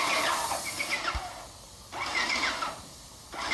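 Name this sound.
paint sprayer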